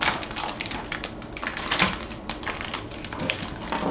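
Rustling and crinkling of a diamond painting canvas and its plastic covering as hands slide and lift it on a table, with irregular short crackles and taps, the sharpest about two seconds in.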